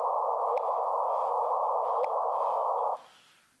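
LIGO photodiode signal of two black holes merging, played through a loudspeaker with its frequency shifted up 400 Hz into the audio band. A steady band of detector hiss carries a short rising chirp, the waves of the merger, about three-quarters of a second in and again about a second and a half later. The hiss cuts off just after three seconds.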